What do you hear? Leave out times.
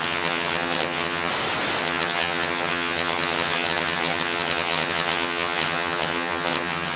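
Harbor Freight 20 lb pressurized abrasive blaster spraying baking-soda media through its nozzle.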